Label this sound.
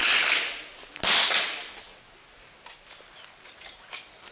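rifle shot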